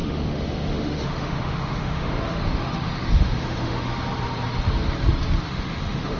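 Four-wheel-drive vehicle's engine running steadily at low speed, crawling over a rough, rutted dirt track, with the body jolting and knocking over bumps. The loudest jolt comes about three seconds in.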